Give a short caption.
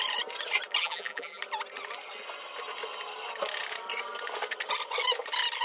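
Kitchen knife chopping onion on a wooden board.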